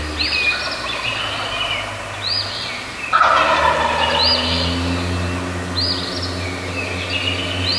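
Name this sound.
wild turkey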